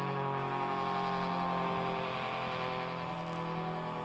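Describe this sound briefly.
ACA Cyclone 125 rotating electromechanical tornado siren sounding its steady alert tone, a loud continuous wail holding an even pitch.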